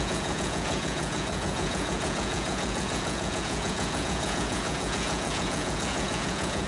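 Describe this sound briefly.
Belt-driven millstone grinder and its overhead belt wheels running while grinding corn, a loud, steady, rapid mechanical clatter.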